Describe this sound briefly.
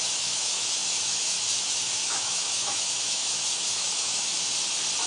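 Steady background hiss with a few faint, short ticks scattered through it.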